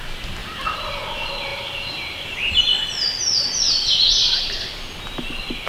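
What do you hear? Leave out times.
Wild turkey gobbling.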